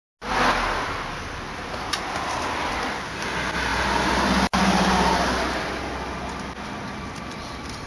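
Road traffic noise: a car passing, its sound rising to a peak about halfway through and then fading, over a steady hum of traffic.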